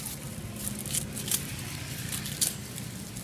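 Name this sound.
street traffic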